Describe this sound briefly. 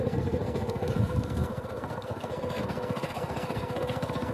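A motor vehicle's engine running steadily on the move: a steady hum over a low rumble.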